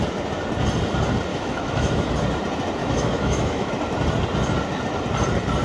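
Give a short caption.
A long rake of passenger coaches passing at speed, wheels clattering rhythmically over the rail joints.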